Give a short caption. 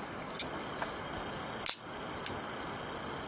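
Lever-lock stiletto switchblade worked by hand: a series of sharp metallic clicks from its lever and locking mechanism, spread unevenly.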